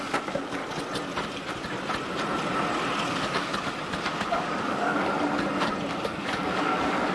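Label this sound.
diesel train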